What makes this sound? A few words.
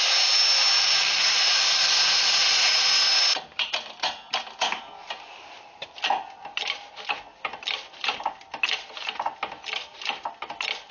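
belt sander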